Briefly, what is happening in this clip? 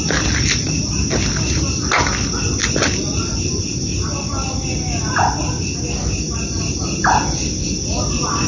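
Crickets chirring steadily at night.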